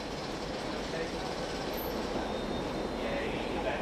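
Steady rumble of a diesel locomotive at work while a locomotive rolls slowly on the rails.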